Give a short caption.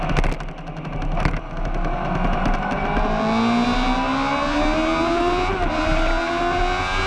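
Racing vehicle engine accelerating hard through several upshifts. The pitch climbs and drops briefly at each shift.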